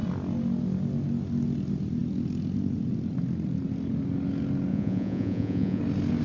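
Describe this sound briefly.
Racing go-kart engines running at high revs as the karts lap the track, a steady buzzing drone that swells several times as karts come past close and fades as they move away.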